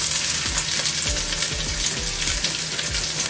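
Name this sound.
frying pan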